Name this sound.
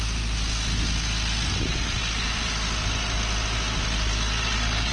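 tractor engine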